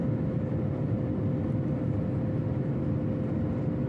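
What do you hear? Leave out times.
Airliner cabin noise in cruise flight: a loud, unbroken roar of engines and rushing air with a steady hum running through it.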